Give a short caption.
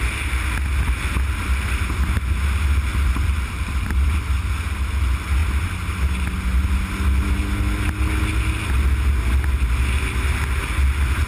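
Heavy, steady wind rumble on the microphone of a camera riding on a moving Honda Civic Type R (EK9), with the car's engine faintly audible beneath it, its pitch rising and falling with the throttle.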